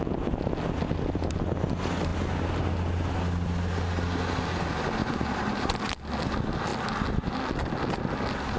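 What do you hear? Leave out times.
Wind buffeting the microphone of a bicycle-mounted camera while riding, mixed with road and traffic noise.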